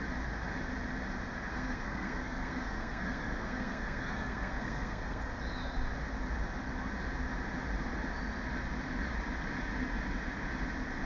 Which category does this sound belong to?
Soundscapes > Nature